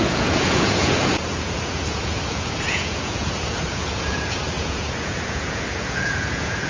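Steady, even rushing noise of the outdoors, with no single sound standing out, which drops in level about a second in. A few faint short chirps sound over it.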